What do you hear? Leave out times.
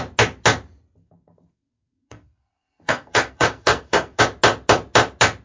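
Hand hammer peening over rivets in a wooden dory's lapped planking.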